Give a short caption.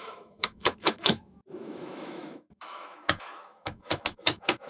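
Small magnetic balls clicking sharply as rows and blocks of them snap together and are pressed into place. Longer stretches of dense clattering come between the separate clicks.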